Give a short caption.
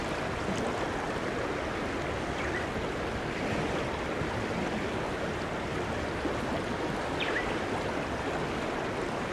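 Soft, steady rush of a small mountain waterfall and its stream, with a few short bird calls scattered over it.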